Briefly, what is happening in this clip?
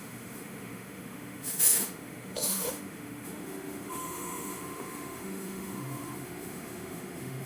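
Automatic car wash machinery running around a car, heard from inside the car: a steady mechanical drone with the hiss of water spray, and cloth curtain strips slapping over the car.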